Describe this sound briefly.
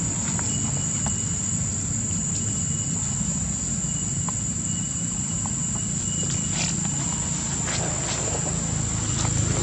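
Insects droning in one steady high-pitched tone over a steady low rumble, with scattered light clicks and rustles from monkeys moving on dry leaf litter.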